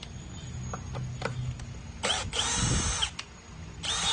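Milwaukee M12 cordless drill/driver driving a long wood screw into a wooden block, in two runs of about a second each with a motor whine. The second run drops in pitch near its end as the screw seats.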